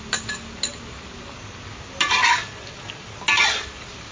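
Metal spoon and ladle clinking and scraping against a metal pan of stir-fried vegetables: two short sharp clinks about half a second in, then two longer, louder scrapes near the middle and end.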